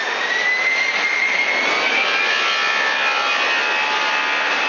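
Jet airliner's engines running on the runway, a steady roar with a thin whine that rises slowly in pitch.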